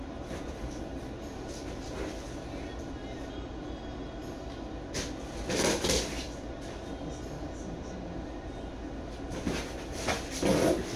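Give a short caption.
A cardboard shipping box being opened by hand.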